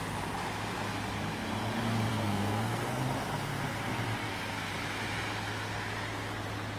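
Car driving through shallow floodwater on the road: a steady hiss of tyre spray and water that slowly fades, with an engine note swelling and falling away about one and a half to three and a half seconds in, over a low steady hum.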